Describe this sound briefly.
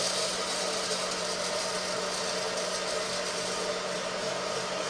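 Aillio Bullet drum coffee roaster running steadily.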